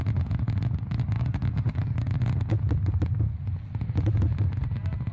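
A rapid barrage of aerial firework shells bursting, many sharp reports coming close together over a continuous deep rumble.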